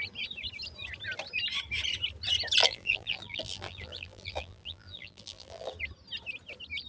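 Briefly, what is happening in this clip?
Francolin chicks giving many short, high chirping calls while they feed. Several bursts of rustling and crumbling come from dry soil being dug and stirred by hand and by the birds.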